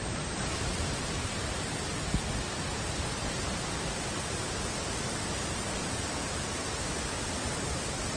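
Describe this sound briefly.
Wachirathan Waterfall in heavy flow: a loud, steady rush of falling water.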